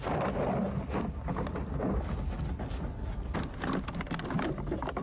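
Woven plastic sack of trash crinkling and crackling as it is grabbed and rummaged through, with many short crunches and clicks.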